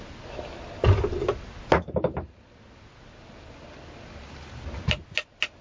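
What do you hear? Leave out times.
Hammer blows: a few scattered knocks.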